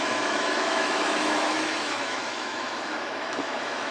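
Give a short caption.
A kei truck driving, heard from low beside its front wheel: steady engine and tyre noise with a few short knocks from bumps.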